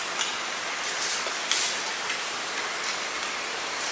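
A few faint, light ticks in near silence: fingertips tapping on a smartphone screen.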